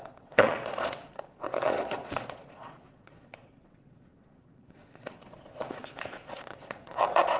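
Paper rustling and handling noise from a paperback picture book being leafed through and moved right at the microphone. There is a sharp knock under half a second in and a quiet spell about halfway.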